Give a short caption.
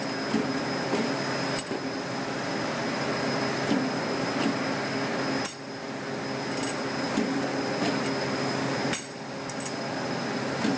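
Reed Rico B112 two-die cylindrical thread rolling machine running with a steady hum and a thin high whine, while 4140 steel bars are rolled with 1/2-20 threads.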